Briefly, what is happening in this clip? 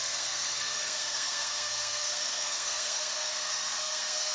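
Quadcopter drone with a ring-shaped propeller-guard hull in flight, its four propellers giving a steady buzzing whine that wavers slightly in pitch as it hovers and manoeuvres.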